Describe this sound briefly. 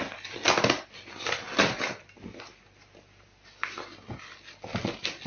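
Handling noise from assembling a baby stroller's frame: irregular clicks, knocks and rustles as parts are fitted at the rear wheels.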